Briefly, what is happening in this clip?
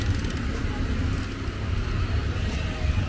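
City street ambience: a steady low rumble of road traffic with faint voices in the background.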